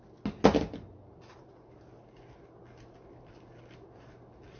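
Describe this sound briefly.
Deco mesh being handled and scrunched: a few short crinkly rustles and knocks.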